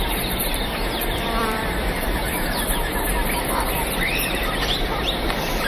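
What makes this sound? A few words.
insects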